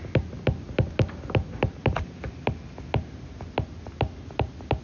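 Stylus tip clicking on an iPad's glass screen during handwriting: light, sharp clicks at about four a second, unevenly spaced.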